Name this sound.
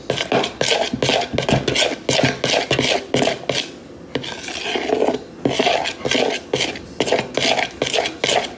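mixing bowl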